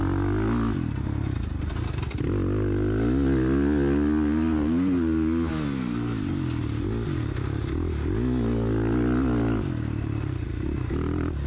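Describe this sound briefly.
450cc dirt bike engine being ridden hard, revving up and falling back over and over as the throttle is opened and shut through the turns. Heard close up from a camera on the bike or the rider.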